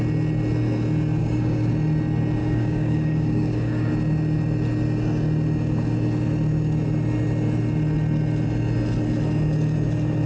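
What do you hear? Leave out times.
Pratt & Whitney JT8D-219 turbofan of an MD-88 running at taxi power, heard inside the cabin right beside the rear-mounted engine.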